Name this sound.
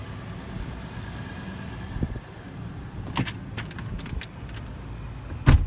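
car door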